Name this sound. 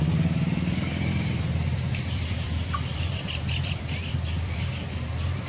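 engine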